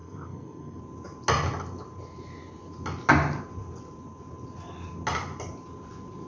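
Metal forks clinking against ceramic bowls as noodles are eaten, with three sharper knocks about a second in, about two seconds later (the loudest), and again near the end.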